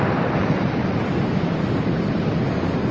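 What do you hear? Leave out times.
Pacific Ocean surf breaking and washing up over a pebble beach.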